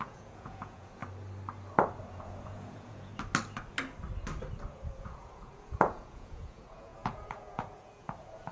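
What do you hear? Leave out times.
Scattered light knocks and taps of a tennis ball against a cricket bat and a concrete floor, irregularly spaced, about eight in all.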